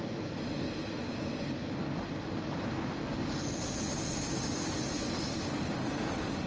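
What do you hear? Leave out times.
KiHa 40 single-car diesel railcar heard from inside the cabin while running: a steady diesel engine drone over the rumble of the wheels on the track.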